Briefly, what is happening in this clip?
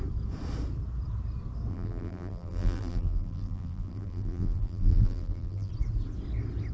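Wind on the microphone: a low, uneven rumble with several louder gusts.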